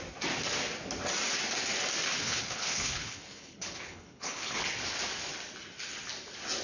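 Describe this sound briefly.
Sheets of paper rustling and crinkling as they are handled, in irregular bursts.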